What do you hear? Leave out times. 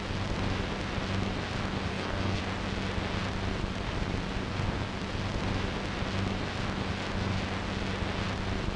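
Steady rushing noise with a low hum underneath that comes and goes.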